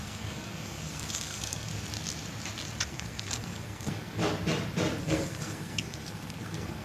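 Fried fish being broken apart by hand on paper: soft crinkling of the paper and small crackles of the crisp skin, busiest about three and a half to five seconds in.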